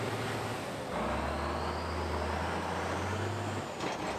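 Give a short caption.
Heavy off-road race truck's diesel engine running hard under load.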